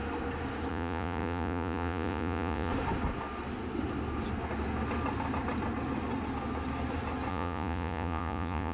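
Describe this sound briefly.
Shantui crawler bulldozer working: its diesel engine runs steadily under load with the rattling clatter of its steel tracks. A faint regular beeping repeats through much of it.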